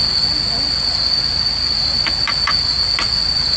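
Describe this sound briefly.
Insects droning in one steady high-pitched tone.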